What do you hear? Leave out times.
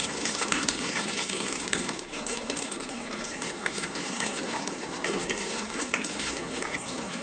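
Tabletop cement water fountain running: water pouring from a spout into a small bowl and spilling over its lips in thin streams onto pebbles, a steady trickling and splashing dotted with small drips.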